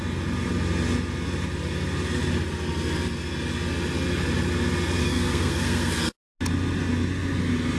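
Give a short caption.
Claas Jaguar 960 forage harvester chopping ryegrass, with Fendt tractors hauling trailers beside it: a steady, loud engine and machinery drone with a deep hum.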